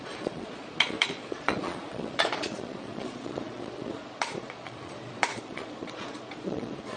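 Hammer striking a punch against the universal-joint (cross joint) yoke of a Toyota Innova propeller shaft: about seven sharp metallic taps, irregularly spaced, during a cross-joint replacement.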